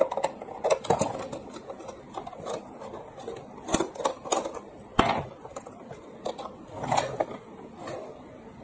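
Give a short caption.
Hard plastic toy train being handled on a table.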